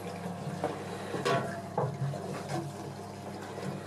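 A black-and-white dairy cow drinking water from a plastic barrel: quiet sucking and sloshing of water with a few short sounds, the loudest about one and a half seconds in.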